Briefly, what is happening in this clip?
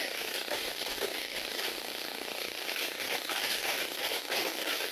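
LEGO Technic walking robot driven by a LEGO Power Functions motor: the motor runs its plastic gears and leg linkages with rapid, continuous clicking and clattering, and the feet tap on a wooden floor.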